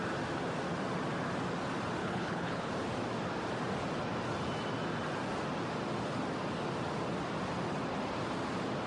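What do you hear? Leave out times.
Steady mining-site machinery ambience: a dense, even rumble and hiss with no single event standing out.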